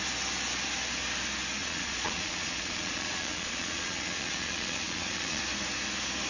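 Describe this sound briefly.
Sawmill machinery running steadily, a continuous engine-and-saw noise without pauses.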